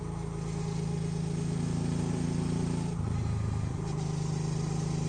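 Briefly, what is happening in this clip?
Motorcycle engine running at speed, heard onboard with wind rush on the microphone.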